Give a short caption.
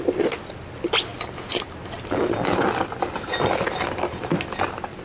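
Two rubber full-face gas masks, one stuffed with tissue paper, being handled and turned over: faint, irregular rustling and crinkling with light knocks and clicks.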